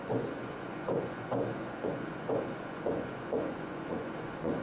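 Chalk writing on a chalkboard: a faint run of short taps and scrapes, roughly two a second, as numbers are written stroke by stroke.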